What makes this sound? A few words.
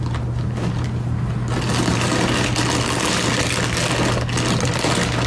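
rustling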